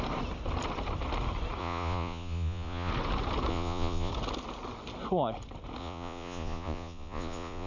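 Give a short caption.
Mountain bike descending a forest trail, with tyres rolling over dirt and a wooden ramp, rattles and knocks from bumps, and wind on the helmet- or bar-mounted camera's microphone.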